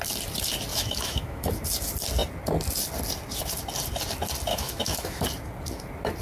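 Stone pestle pounding and grinding shallots, garlic and chillies in a shallow stone mortar: irregular crushing knocks and scrapes, with a few sharper knocks of stone on stone about two and a half, five and a half and six seconds in.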